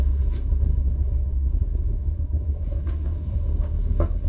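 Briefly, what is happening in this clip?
Steady low rumble with a faint steady tone and a few scattered clicks and knocks, typical of a handheld camera being moved about.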